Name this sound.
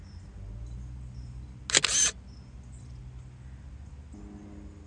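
camera shutter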